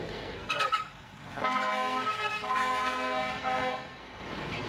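A vehicle horn gives two long, steady honks back to back, starting about one and a half seconds in, over the engine and tyre noise of loaded dump trucks driving past.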